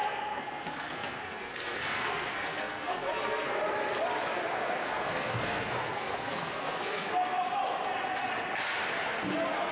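Ice rink game noise: spectators' voices and shouts over a steady din, with knocks of the puck and sticks against the boards and a sharper knock about seven seconds in.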